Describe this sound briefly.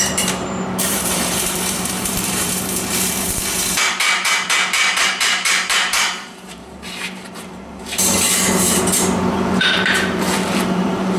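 Metalworking on a frame of bent steel conduit pipe.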